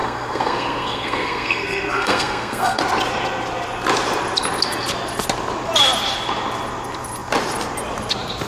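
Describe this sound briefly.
Tennis rally on an indoor hard court.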